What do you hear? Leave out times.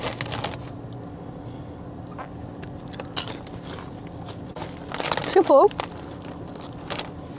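Plastic snack bag crinkling as a hand rummages in it, with scattered crunches of Oreo-flavoured popcorn being bitten and chewed.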